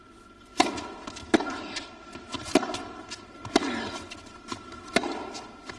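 Tennis rally: a ball struck by racket strings and bouncing on a Taraflex indoor court. There is a sharp crack about once a second, starting about half a second in.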